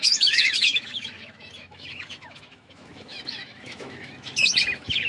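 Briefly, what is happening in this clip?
A flock of budgerigars chattering, with quick high chirps and warbling calls that come and go in many short bursts.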